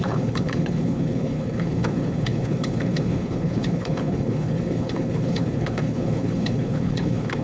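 Irregular light clicks of the car's infotainment controls being pressed while paging through menus, over a steady low hum inside the cabin.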